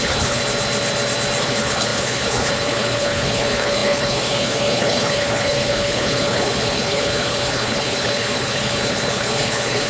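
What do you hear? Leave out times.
Small random-orbital sander running with a steady whine, its pad rubbing over body filler on a car panel with a continuous rasping hiss.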